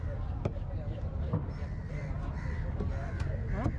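Crows cawing among background voices, with a few sharp knife knocks on a wooden cutting block in the first two seconds.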